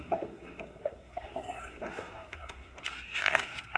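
Pages of a picture book being handled and turned: faint paper rustles and small clicks, with a louder rustle of the page turning about three seconds in.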